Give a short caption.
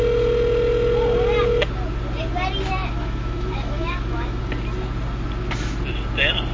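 Outgoing phone call ringing on the phone's speaker.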